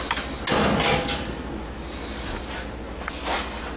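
A metal springform cake tin and the oven's wire rack clattering and scraping as the baked cake is lifted out of the oven: a short click, a louder scrape about a second in, and a light click near the end.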